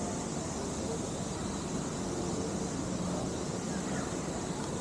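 Steady outdoor background noise: a continuous rushing hiss with a faint high, even band above it and no distinct events.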